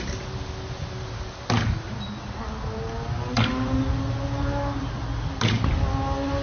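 Steel throwing knives, ground from 1084 flat stock, thrown one after another and striking a target: three sharp hits about two seconds apart, each followed by a ringing tone.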